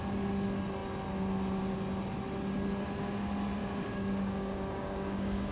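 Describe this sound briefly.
Kawasaki Z900's inline-four engine through an Ixil SX1 full exhaust, running under way at a fairly steady mid-rev note.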